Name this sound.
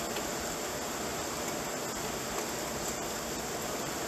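rain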